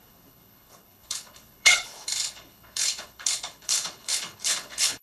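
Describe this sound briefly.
Ratchet wrench clicking in short strokes as it turns the nut off a Ducati Monster 620's motor mount bolt.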